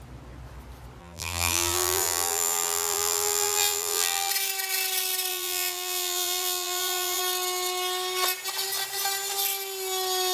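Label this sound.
rotary tool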